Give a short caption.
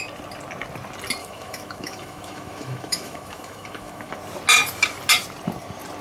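Metal fork clinking against a plate, a few sharp clinks.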